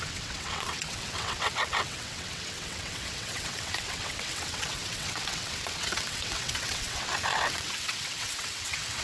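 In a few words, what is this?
animal call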